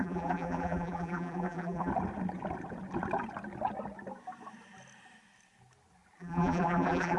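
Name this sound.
scuba bubbles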